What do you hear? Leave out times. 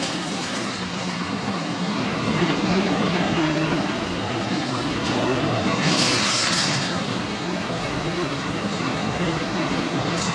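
Heavy vehicle engines running steadily.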